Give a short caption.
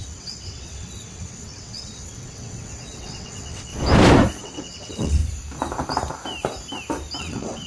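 Hands handling stuffed balloons: scattered rustles, clicks and taps as the filling is pulled out into a plastic bowl and the next balloon is picked up.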